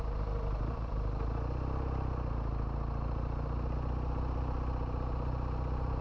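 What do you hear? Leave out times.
BMW motorcycle's engine running steadily under way, with road and wind noise.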